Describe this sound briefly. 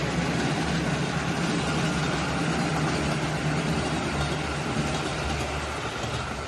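KiHa 85 series diesel multiple unit passing.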